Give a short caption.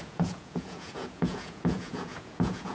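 Chalk writing on a blackboard: about six sharp taps of the chalk against the board.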